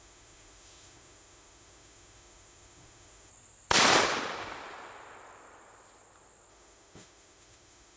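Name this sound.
shotgun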